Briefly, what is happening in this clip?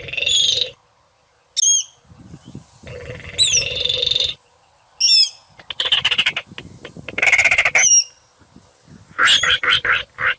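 Baillon's crake calling.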